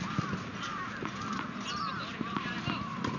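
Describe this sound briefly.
Distant shouts and calls of youth soccer players on the pitch, many short cries overlapping, with a few sharp knocks among them.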